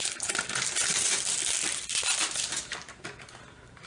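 Paper and cardboard packaging of a small box of food coloring crinkling and tearing as it is opened by hand: a dense run of crackles with a sharp snap, dying away in the last second or so.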